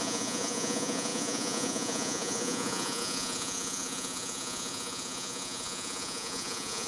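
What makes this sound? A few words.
model engine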